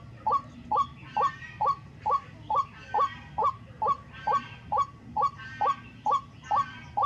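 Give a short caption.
White-breasted waterhen calling.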